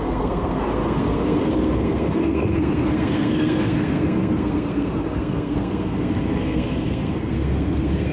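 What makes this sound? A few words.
engine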